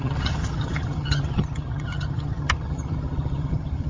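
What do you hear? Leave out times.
Wind buffeting the microphone as a steady low rumble, with scattered light clicks.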